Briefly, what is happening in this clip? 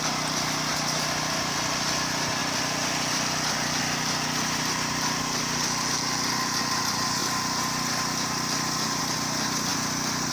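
Small engine of an Iseki PP4 rice transplanter running steadily at an even speed.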